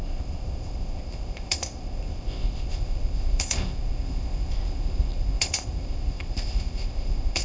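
Computer mouse clicking: five sharp press-and-release clicks about every two seconds, each one re-running a web page's list randomizer. A faint steady low hum lies underneath.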